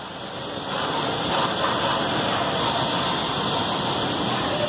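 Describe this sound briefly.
Steady hiss and machine noise of a robotic chassis welding line running.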